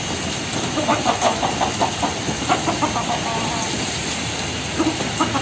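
Gamecock chickens clucking in quick runs of short notes, starting about a second in and coming again near the end.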